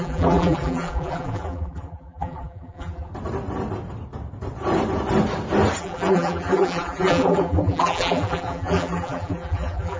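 Pieces of rigid foam board rubbing and knocking together as they are handled and stacked. About halfway through comes a louder run of scratchy strokes as a hand blade cuts through the foam.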